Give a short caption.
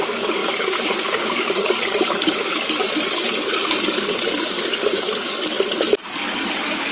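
Shallow rocky creek running over stones: a steady rush of water.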